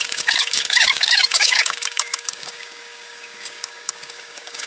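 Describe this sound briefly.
Kitchen food-prep handling.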